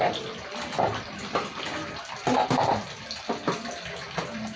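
Water sloshing and splashing as plastic bottles are rinsed by hand in a basin, with irregular hollow knocks and clatter of the plastic bottles being handled; the loudest knocks come about two and a half seconds in.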